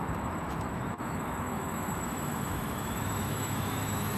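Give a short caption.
Small multirotor drone's electric motors and propellers buzzing steadily in a low hover, with a high motor whine over a lower propeller hum that wavers in pitch.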